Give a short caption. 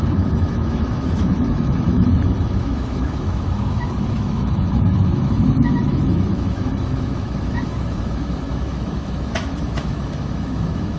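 Diesel engine of the crane lifting the wall panels, running steadily as a low rumble that swells now and then, with a few faint clicks.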